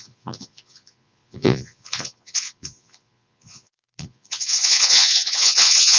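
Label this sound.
foil wrapper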